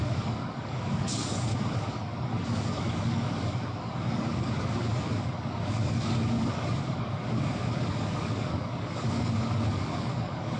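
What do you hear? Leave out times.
Automatic cabinet-door spray-painting machine running with a steady mechanical hum.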